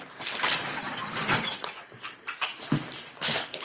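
A chair scraping and creaking as someone gets up from a desk, with scuffs and knocks of movement on a wooden floor and a louder knock near the end.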